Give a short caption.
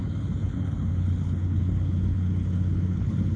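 A tractor engine running steadily under a mowing load.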